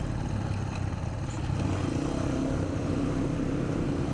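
Motorcycle engine running steadily while riding, a low hum that grows a little louder about two seconds in.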